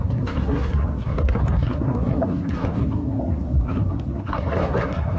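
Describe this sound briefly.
Bare feet wading and splashing through shallow water and wet mud, with louder splashes in several separate surges, over a low steady hum.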